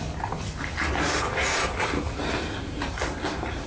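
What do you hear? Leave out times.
Close-up eating sounds: a person chewing a rice meal with his mouth open, with irregular wet smacks and clicks from the lips and mouth.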